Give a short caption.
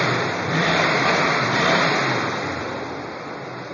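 Ford pickup's big-block V8 running, heard at the tailpipe.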